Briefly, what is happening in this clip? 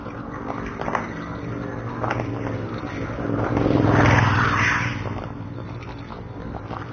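Bicycle rolling over a rough, rocky dirt road: the tyres crunch and the bike rattles steadily, with scattered sharp clicks.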